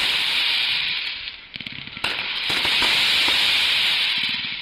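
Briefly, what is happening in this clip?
Fireworks display.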